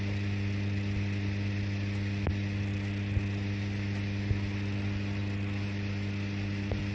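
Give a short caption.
Steady electrical mains hum with a low buzz of overtones. Sharp clicks break through it.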